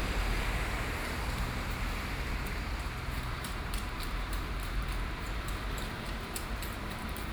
Xinyi Road, Taipei - Traffic Sound
Traffic Sound, Binaural recordings, Zoom H6+ Soundman OKM II
Taipei City, Taiwan, 10 January 2014, 14:54